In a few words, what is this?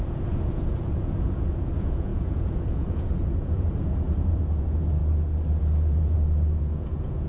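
truck engine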